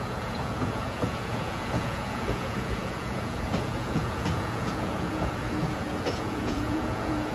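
12 series passenger coaches running along the track: a steady rumble of wheels on rail, with scattered light clicks over the rail joints.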